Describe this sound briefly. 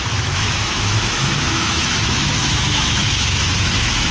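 Heavy rain falling steadily on a paved street, with a low rumble underneath.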